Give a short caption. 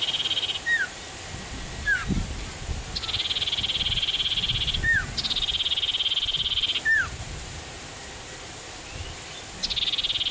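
Common iora (sirtu) calling.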